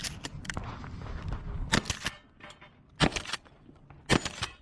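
Shotgun fired three times, about a second apart, with lighter clicks and knocks before the first shot.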